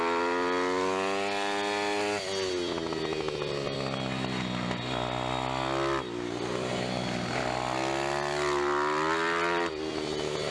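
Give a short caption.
Single-cylinder four-stroke pit bike engine heard from onboard while ridden around a track, its revs climbing and falling again and again, with short breaks at gear changes and longer falls in pitch when slowing for corners.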